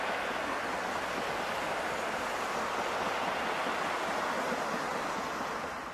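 Passenger carriages rolling past on the rails: a steady rushing noise of wheels on track, dying away near the end as the last van clears.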